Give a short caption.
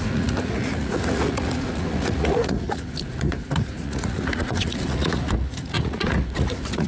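Hand tools and car interior trim being handled: scattered clicks, knocks and clinks at an irregular pace, over a steady low hum.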